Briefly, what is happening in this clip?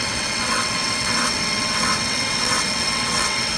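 CNC milling machine running.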